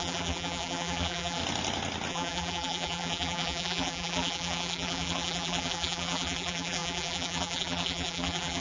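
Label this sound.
race car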